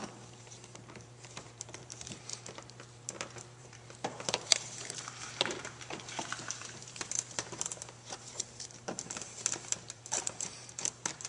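Scattered sharp clicks and scraping of a knife blade and pliers prying a plastic trim clip out from behind an interior door handle, with rustling of gloved hands on the plastic door panel.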